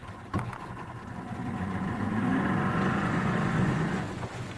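Yamaha VMAX outboard motor running on a bass boat, with a single knock about half a second in; the engine sound swells louder in the middle and eases off near the end.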